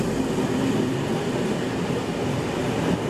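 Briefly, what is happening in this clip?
CFL Series 2000 electric multiple unit running past along the platform.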